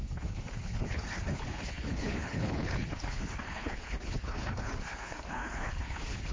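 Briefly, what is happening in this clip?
Wind rushing over the action camera's microphone as an enduro mountain bike descends a dirt trail at speed, with the tyres rolling over dirt and roots and the bike clattering over bumps.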